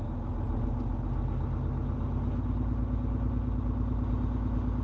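Volvo VNL semi truck's diesel engine being raised from idle to a fast idle of about 1,100 rpm, the start of a computer-commanded parked regeneration of the exhaust aftertreatment (DEF crystal sublimation). The engine note grows slightly louder, and a thin high whine climbs in pitch over the first few seconds, then both run steadily.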